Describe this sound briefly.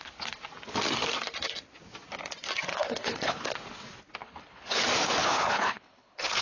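A car tyre rolling over and crushing small objects one after another, such as cardboard matchboxes and squishy mesh-wrapped balls. First come a few sharp cracks.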